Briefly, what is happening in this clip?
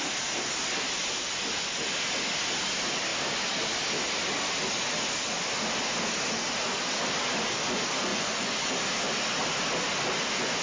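Four-cylinder LMS Princess Coronation class steam locomotive 6233 Duchess of Sutherland accelerating a train.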